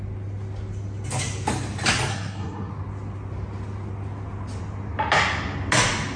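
A few light knocks and clatters at a kitchen cabinet, then two sharp knocks as a wooden cutting board is set down on a glass tabletop and a knife laid on it, over a steady low hum.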